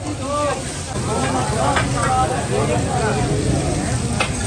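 Chicken pieces sizzling steadily in oil on a large flat iron tawa griddle, with three sharp knocks of cooking tools against the griddle.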